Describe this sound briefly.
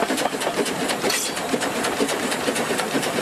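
Small steam tram locomotive working under way, its exhaust chuffing in a quick, steady rhythm over a hiss of steam.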